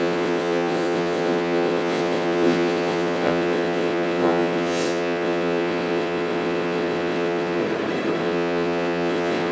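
Steady hum with a faint held tone throughout, and a few soft clicks about two and a half to four and a half seconds in.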